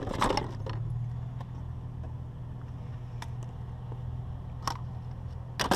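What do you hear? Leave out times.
Small pieces of metal scrap, keys and trophy parts, clinking and clattering as they are handled and sorted by hand.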